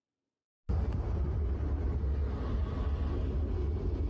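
After a moment of silence, a loud, steady low rumble from an outdoor phone recording starts abruptly about a second in.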